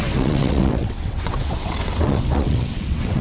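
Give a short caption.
Wind rushing over the camera microphone during a downhill ski run, with the skis scraping through snow.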